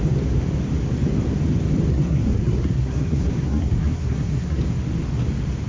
Sound effects > Natural elements and explosions
THUN-Samsung Galaxy Smartphone, MCU Lightning, Ripple, Distant, Thunder, Rumble Nicholas Judy TDC
Distant lightning ripples with thunder rumbles.